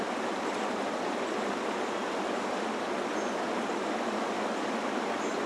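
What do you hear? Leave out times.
Steady rushing of a mountain stream, an even water noise, with a few faint short high chirps now and then.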